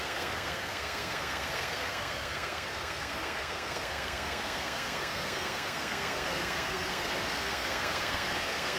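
Heavy rain falling steadily: a constant, even rush of water. There is a single short knock just after the start.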